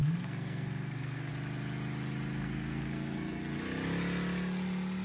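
LS V8 engine in a Ford Crown Victoria pulling hard under throttle, heard from inside the cabin. Its note jumps up just as the run starts, climbs slowly, then steps up in pitch again about four seconds in and holds, over a loud rush of noise.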